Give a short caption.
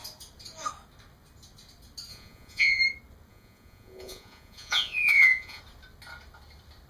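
African grey parrot whistling and clicking.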